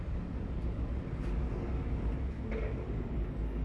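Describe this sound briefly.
Steady low rumble of street background noise.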